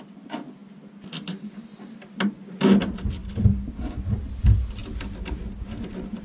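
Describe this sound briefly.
Irregular clicks, clinks and knocks of hands working heavy battery cables with metal lugs onto terminals, over a steady low hum.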